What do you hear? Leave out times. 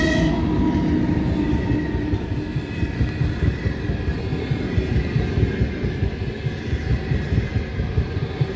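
An EP2K electric locomotive hauling a long passenger train through a station at speed.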